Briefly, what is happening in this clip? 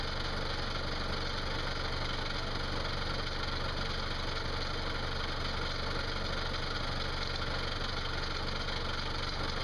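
John Deere tractor engine idling steadily, heard from the tractor's seat.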